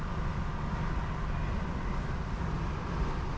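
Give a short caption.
DAF XF truck driving along: steady diesel engine drone with tyre and road noise.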